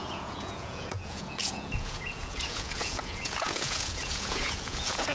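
Stiff, dried, fire-singed pig and deer hides crackling and knocking as they are handled and broken up on a wooden chopping stump. One sharp knock comes about a second in, and a cluster of clicks a little past the middle.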